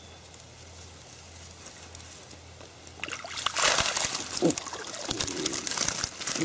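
Mesh keepnet full of fish being hauled up out of the water, with water splashing and streaming off the net and crackling through the reeds from about three seconds in.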